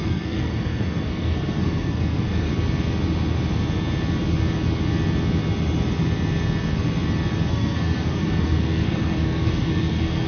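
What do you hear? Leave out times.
Airbus A321's jet engines heard from inside the cabin during the climb after takeoff.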